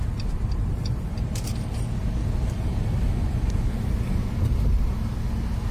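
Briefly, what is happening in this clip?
Road and engine noise of a moving car heard inside the cabin: a steady low rumble.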